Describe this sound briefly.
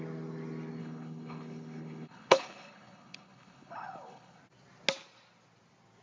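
A sharp crack as a plastic wiffle ball bat hits the ball.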